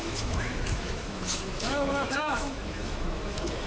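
Indistinct voices of people talking, faint and broken up, clearest about two seconds in, over a steady low background rumble.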